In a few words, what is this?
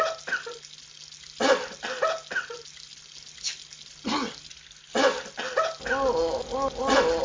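cough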